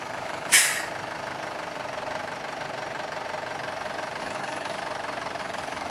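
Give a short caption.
Diesel vehicle engine running steadily.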